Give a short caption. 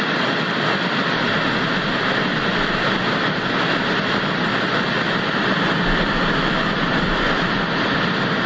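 Steady hiss of television static (white noise), even and unchanging throughout.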